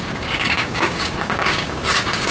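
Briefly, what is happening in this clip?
Pages of a large, hefty photobook being turned by hand: faint paper rustling and sliding, with scattered soft clicks as the pages are handled.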